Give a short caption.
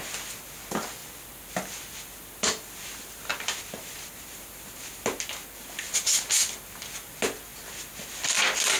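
Adidas Roadmace running shoes' rubber soles stepping and grinding on a sheet of photo paper over a tile floor, giving scattered crisp paper crinkles and scuffs.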